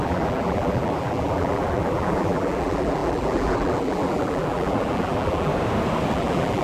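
Fast-flowing river rushing over rocks and rapids: a steady, loud rush of water.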